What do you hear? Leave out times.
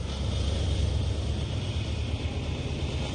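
Double-stack intermodal freight train rolling past, its cars and wheels on the rails making a steady noise.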